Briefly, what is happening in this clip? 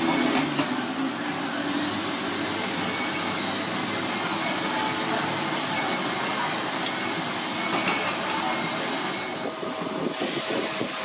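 Busy street traffic noise.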